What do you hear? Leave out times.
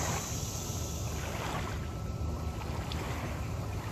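Boat engine running steadily under way, with wind noise on the microphone.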